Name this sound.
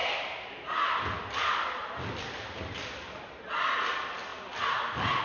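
cheerleaders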